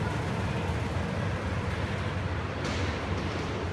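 Go-karts running around an indoor track, a steady engine drone with no break.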